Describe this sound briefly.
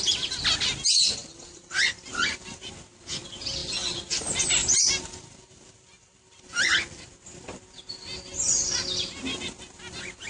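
Lovebird chattering in bursts of high, rapid, squeaky chirps, broken by short pauses.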